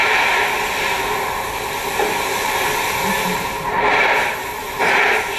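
Masses of Swiss five-rappen coins pouring from a hanging bulk bag onto a heap of coins in a truck bed: a steady rushing hiss of metal on metal, swelling louder a few times.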